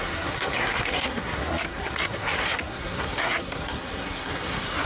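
Wind rushing over the microphone of a moving Honda scooter, with the engine and tyres running underneath. A run of short, sharp gusts or knocks comes through in the first four seconds.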